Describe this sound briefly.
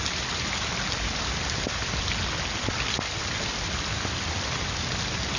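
Steady rain falling on floodwater and soaked ground: a dense hiss dotted with sharp drop ticks.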